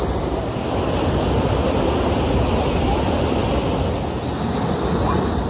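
River water rushing over a low weir: a steady, even rushing that fades away at the end.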